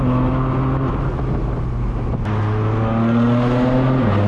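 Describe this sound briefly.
BMW M4 F82's twin-turbo straight-six through a straight-piped AWE Track exhaust, accelerating hard through the gears. The engine note climbs and drops at each upshift, about six shifts in two main runs.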